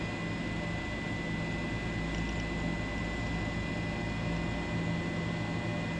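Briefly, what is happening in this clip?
Steady mechanical hum with a constant high whine, unchanging throughout.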